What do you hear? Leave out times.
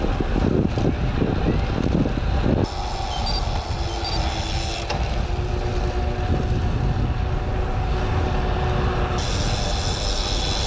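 Wind buffeting the microphone of a rider on a moving road bike: a steady low rush throughout.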